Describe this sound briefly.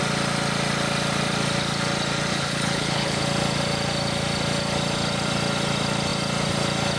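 Small gasoline generator engine running steadily at constant speed, with hydrogen added to its intake and its exhaust gases recirculated.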